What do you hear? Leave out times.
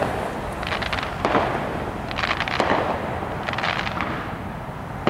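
Amateur consumer fireworks going off in the air.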